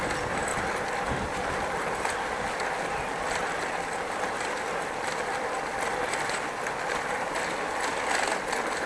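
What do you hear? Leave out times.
Bicycle rolling over a brick-paved street: steady tyre rumble on the pavers.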